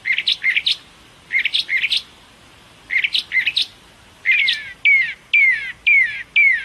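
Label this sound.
bird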